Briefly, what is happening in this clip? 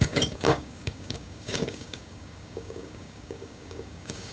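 Small, sharp metallic clicks and taps from a watchmaker's screwdriver working the screws of a watch movement's train and barrel bridge as it is taken apart.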